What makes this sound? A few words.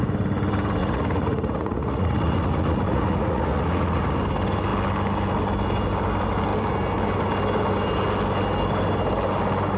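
aircraft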